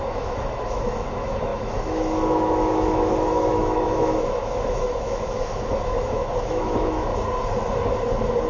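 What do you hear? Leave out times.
Amtrak train's locomotive horn, heard from the rear car, sounding the grade-crossing pattern.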